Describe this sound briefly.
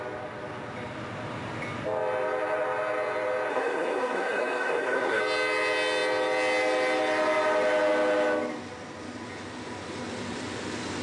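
Multi-note air horn of a CSX coal train's lead locomotive blowing four blasts, long, long, short, long, the grade-crossing signal, as the train approaches.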